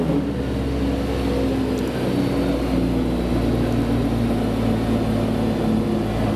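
Porsche Carrera GT's V10 engine idling steadily, its pitch holding nearly constant.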